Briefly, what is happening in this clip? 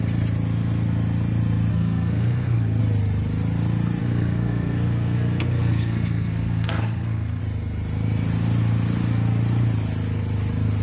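Side-by-side UTV engine running steadily at part throttle, heard from the seat of the machine, with a few light knocks.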